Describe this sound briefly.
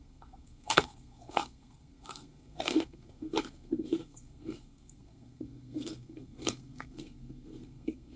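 Crunchy snack food being bitten and chewed, in irregular crisp crunches that come in short clusters with quieter gaps between.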